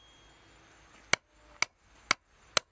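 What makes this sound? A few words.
wood chopping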